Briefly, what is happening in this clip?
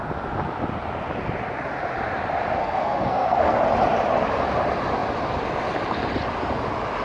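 City street traffic.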